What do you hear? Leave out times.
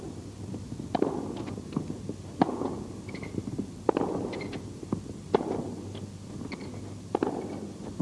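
Tennis ball struck hard back and forth in a long baseline rally.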